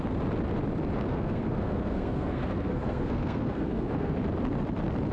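Wind buffeting the microphone of a Yamaha sport bike cruising at steady highway speed: a constant, heavy low rush with no change in pace.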